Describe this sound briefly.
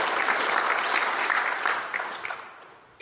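Audience applauding in a hall, many hands clapping together.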